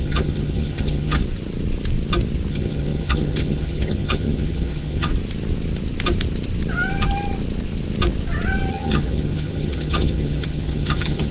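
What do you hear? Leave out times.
Origami paper being creased and handled close up: a steady crackly rustle with many small clicks.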